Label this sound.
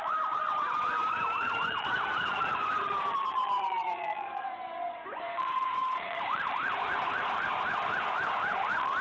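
siren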